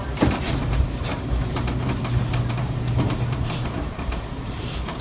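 Inside a city bus's cab: the engine running with a steady low drone while the bus moves into a stop, with scattered rattles and knocks and two short hisses near the end.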